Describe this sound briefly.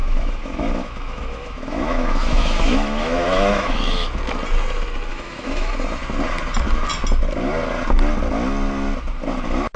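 Dirt bike engine revving up and down as it is ridden hard on a trail, heard from an onboard camera, with clattering and scraping knocks and a few sharp loud hits. The sound breaks off abruptly and resumes several times as clips cut.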